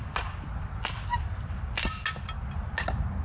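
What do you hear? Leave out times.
Hatchet splitting kindling on a wooden chopping stump.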